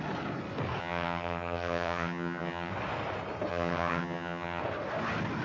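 Chilean Air Force Hawker Hunter jet on a bombing run, a loud steady rushing jet roar.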